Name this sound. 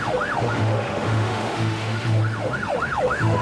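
siren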